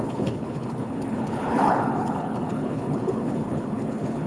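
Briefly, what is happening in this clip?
A car driving along a road.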